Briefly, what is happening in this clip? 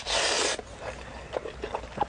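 Jajangmyeon (black bean sauce noodles) slurped in big mouthfuls.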